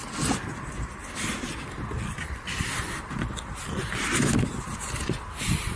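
A large cardboard telescope box being handled and opened: irregular rustling and scraping of cardboard, with a louder bump about four seconds in.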